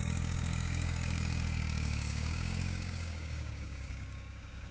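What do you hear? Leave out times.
New Holland tractor's diesel engine running steadily as it pulls a bund-making implement through ploughed soil.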